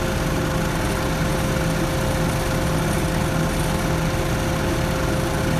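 Tractor engine running steadily under load as it pulls a plough through the soil, with a constant thin whine over the engine.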